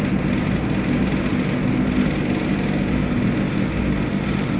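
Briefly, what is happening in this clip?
Steady low hum of an air conditioner running, with a few faint steady tones and no change throughout.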